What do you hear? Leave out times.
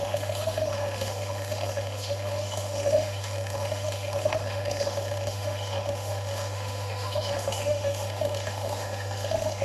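Steady trickling and bubbling of aquarium water over a constant low hum, with occasional small drips and ticks.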